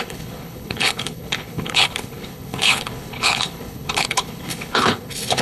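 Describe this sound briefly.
Hand-held adhesive tape runner drawn across paper in a series of short ratcheting strokes at an uneven pace as it lays down tape.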